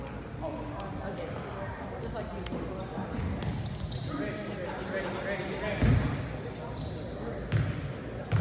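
Basketball shoes squeaking on a hardwood gym floor in several short, high squeaks, with a basketball bouncing a few times in the second half. Voices talk over them in the hall.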